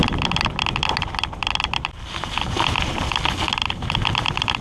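Hardtail mountain bike clattering over rough dirt singletrack, with rapid irregular rattles and knocks from the bike. A rush of wind on the microphone fades just after the start, and the rattling eases briefly about two seconds in.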